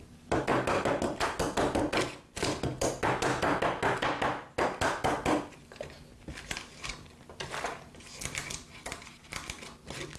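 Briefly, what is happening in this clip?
Wooden mallet driving a bench chisel through the thin wood ridges left by saw kerfs, knocking out the waste of a dado notch in quick runs of sharp knocks.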